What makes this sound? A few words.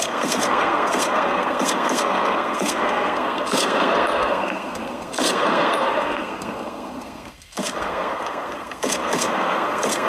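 machine gun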